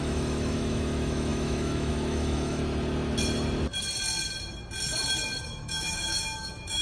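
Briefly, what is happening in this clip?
Building fire alarm sounding. First a steady low horn tone.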